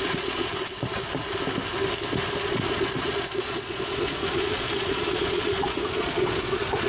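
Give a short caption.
Meat and vegetables frying in an iron karahi: a steady sizzle with the repeated clatter and scrape of a spatula stirring against the pan, over a steady low hum.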